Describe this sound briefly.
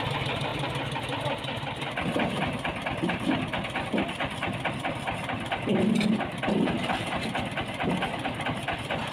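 Diesel engine of a homemade ledok dump truck idling with a fast, even chug.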